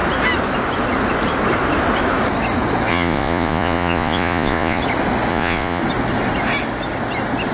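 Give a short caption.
Grey heron giving harsh, croaking "gyaa" calls over a steady background rumble and hiss.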